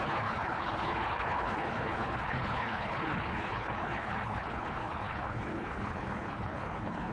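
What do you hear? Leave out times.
A high-speed train on High Speed 1 running away into the distance.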